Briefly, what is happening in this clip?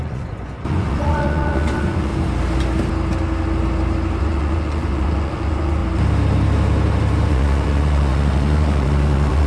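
Fishing boat's engine running under way, a loud steady drone with rushing water and spray.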